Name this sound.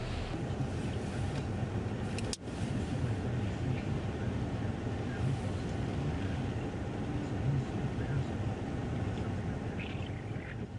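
dial tone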